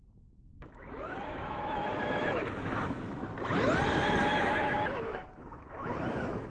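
Traxxas X-Maxx RC monster truck's brushless electric motor and drivetrain whining in three throttle bursts. The pitch climbs at the start of each burst and then holds; the first starts about half a second in, the second is the loudest, and the third is short.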